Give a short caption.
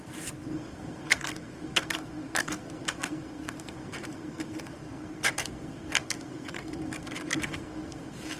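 Iridescent origami paper crinkling and crackling as hands open out and handle a folded clam shell, in irregular short crackles, over a steady low hum.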